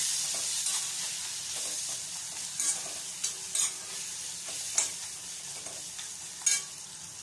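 Onions, tomato and ground spices sizzling in hot oil in a pan while a metal spoon stirs and scrapes them, with a few sharper scrapes against the pan.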